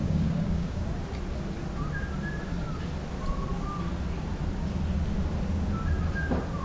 back street. impatient cat waiting to be let inside. a whistling man working nearby. sounds of tourist activity coming from the "main" street.